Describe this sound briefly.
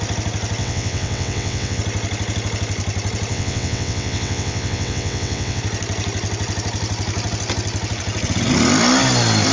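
Small motorcycle engine running steadily close by, its pitch wavering a little early on.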